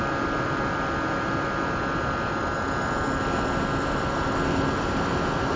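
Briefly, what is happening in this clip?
Sky Cruiser 2400 model plane's motor and propeller running steadily in flight, heard through its onboard camera as a constant whine over rushing air.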